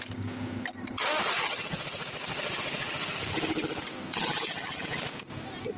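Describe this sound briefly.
Pneumatic impact wrench hammering on the wheel nuts of a truck's dual wheel. It runs in several long rattling bursts with brief pauses between them.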